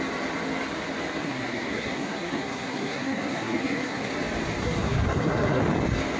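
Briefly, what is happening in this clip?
Minag pet-grooming stand dryer switched on at its first setting, heater off: the blower motor starts and runs with a steady rush of air, a constant hum and a high whine.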